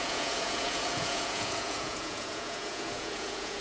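Chopped vegetables (carrot, beet, onion, bell pepper) frying in a pan on an induction hob: a steady sizzling hiss with a faint even hum, easing slightly toward the end.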